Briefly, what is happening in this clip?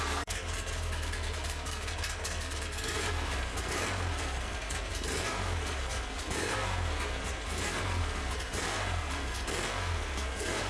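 Steyr-Puch 650 TR II air-cooled flat-twin engine with a Monte-Carlo exhaust, starting on its first test run.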